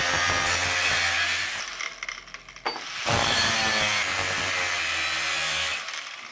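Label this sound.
metalworking tool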